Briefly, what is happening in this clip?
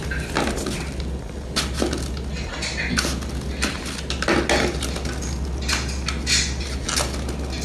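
Small pumpkin knocked and pushed across a tile floor by cats batting at it.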